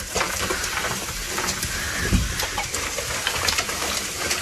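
Dry ice pellets soaked in alcohol fizzing and crackling on a car's floor pan, a steady hiss dotted with small clicks. The cold is starting to crack the old sound deadening material.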